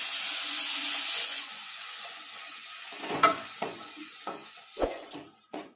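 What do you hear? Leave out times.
Chopped carrot and amaranth stems sizzling in hot oil in a metal kadai.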